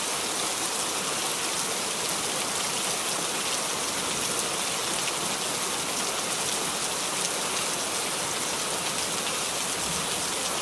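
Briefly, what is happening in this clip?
Steady rain: an even, unbroken hiss.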